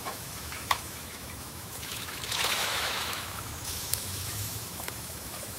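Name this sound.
ocean waves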